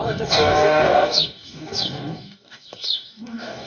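Sardi sheep bleating: one long bleat about half a second in, then fainter calls.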